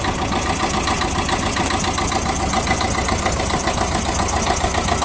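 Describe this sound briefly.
BUKH diesel motor-generator set running steadily with an even beat.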